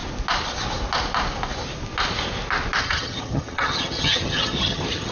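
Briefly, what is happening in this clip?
Chalk writing on a chalkboard: a string of short, sharp taps as the chalk strikes the board, with light scratching strokes in between.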